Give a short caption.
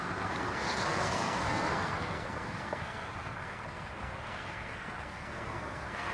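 Chevrolet Suburban GMT400 driving slowly off-road.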